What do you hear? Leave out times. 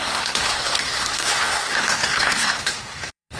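Dry wood and dead branches crackling, snapping and scraping.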